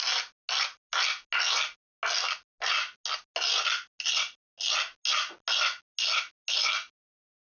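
A spoon scooping and scraping granulated sugar out of a wooden bowl into a glass mixing bowl: soft, crunchy, gritty scrapes, about two a second, stopping a second before the end.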